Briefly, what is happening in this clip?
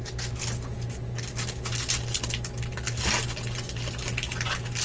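Foil wrappers of Bowman Chrome card packs being torn open and crinkled by hand, with cards slid and stacked: a run of short, sharp crackles and clicks over a steady low hum.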